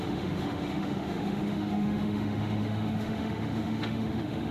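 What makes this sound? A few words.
diesel shunter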